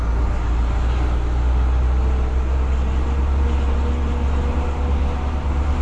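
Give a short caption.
Volvo FH12 480's straight-six diesel engine and road noise, heard inside the cab at crawling speed.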